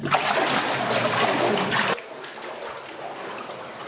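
Water splashing as a person wades through the spring water in a narrow rock-cut tunnel. The splashing cuts off sharply about two seconds in, leaving a quieter steady rush of water.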